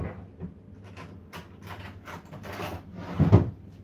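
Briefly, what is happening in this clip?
Light knocks and scrapes of dishes being handled on a stone countertop.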